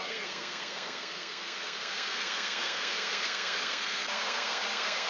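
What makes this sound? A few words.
fan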